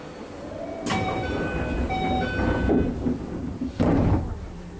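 Keio 8000 series passenger doors: a door chime sounds twice, then the doors close with a loud thud and a hiss of air about four seconds in.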